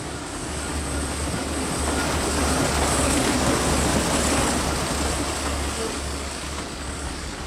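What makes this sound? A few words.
train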